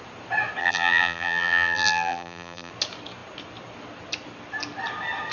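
A rooster crowing twice: one long crow about half a second in, and a second beginning near the end, each drawn out and falling in pitch at its close.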